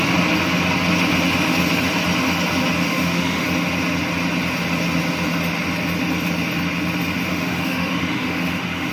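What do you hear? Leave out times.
Yanmar YH850 rice combine harvester's diesel engine running steadily as the machine harvests, a constant drone that grows slowly quieter as the combine moves away.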